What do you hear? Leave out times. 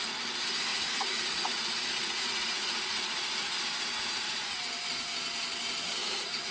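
Cordless drill running steadily with a cleaning attachment, scrubbing rust off the flywheel of a Kohler lawn mower engine, with a few light ticks of the tool against the metal.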